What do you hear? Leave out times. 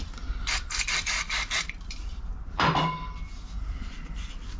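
A cloth rag rubbing and wiping a metal fitting and a small spoked metal hand wheel.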